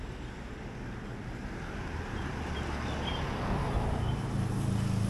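Street ambience with steady traffic noise and a low engine hum that grows louder over the last couple of seconds. A few faint high chirps come about two seconds in.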